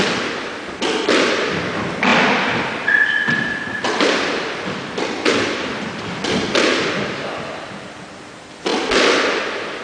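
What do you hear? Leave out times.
Squash ball being struck by rackets and hitting the court walls in a rally.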